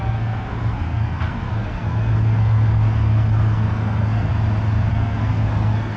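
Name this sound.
engine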